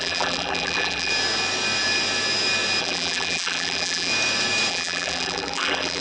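Steady mechanical whirr of restaurant kitchen equipment with a faint constant hum. Two short scraping swishes come about three and five and a half seconds in, with a few small clicks between them.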